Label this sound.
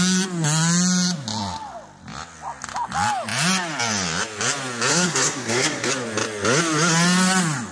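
dirt bike engine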